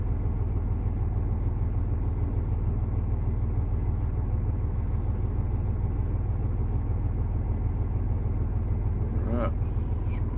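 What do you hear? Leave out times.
Semi truck's diesel engine idling, heard from inside the cab: a steady low rumble.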